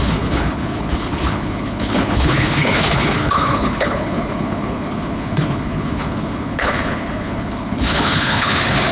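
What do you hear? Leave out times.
Isobaric can filling and seaming machine running: a steady hum broken by several long bursts of hissing gas from its valves, with sharp clunks and knocks as aluminium cans are set on and taken off its platforms.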